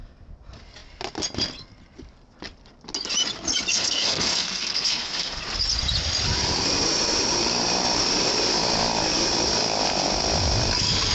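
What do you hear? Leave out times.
Rollers of a long roller slide rattling and whirring under a rider sliding down, with a steady high whine over the rattle.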